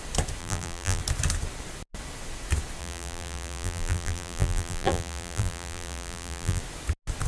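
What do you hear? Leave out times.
Typing on a computer keyboard: irregular keystrokes in short runs with pauses between them.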